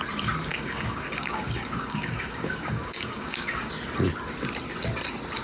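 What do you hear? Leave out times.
Close-up eating sounds of a man chewing loaded fries: wet smacking and clicking mouth noises, with a few sharper clicks standing out.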